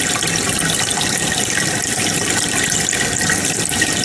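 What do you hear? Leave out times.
Water trickling and dripping steadily in a home aquarium, with many small splashy clicks.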